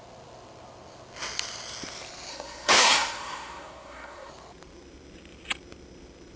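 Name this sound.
firecracker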